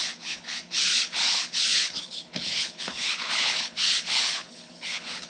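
Sanding block, basically a nail file, rubbed in quick back-and-forth strokes along the edge of a napkin-covered board, abrading away the excess paper napkin. About three strokes a second, with a brief lull and a couple of small clicks midway, and lighter strokes near the end.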